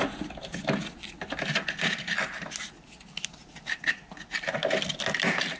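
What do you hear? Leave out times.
Small metallic clinks and scrapes as a loosened steel body-to-frame bolt with its washer is turned out by hand and drawn from its hole in the car's door sill, coming in a few short clusters.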